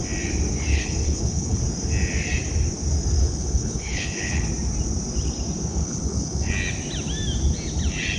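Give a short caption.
Insects droning steadily at a high, even pitch.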